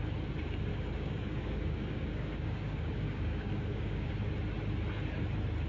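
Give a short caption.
Skipjack tuna fishing boat's engine running steadily as the boat gets under way, heard from on board as an even low-pitched drone.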